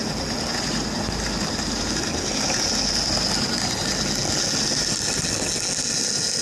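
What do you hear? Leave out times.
Hornby OO gauge BR Class 4F 0-6-0 model locomotive running with a train of coal wagons: the small electric motor gives a steady high whine and the wheels clatter on the track.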